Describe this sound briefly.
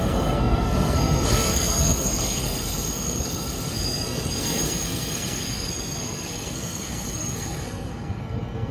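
Taiwan Railway train running along the track, its wheels squealing on the rails over a steady rumble.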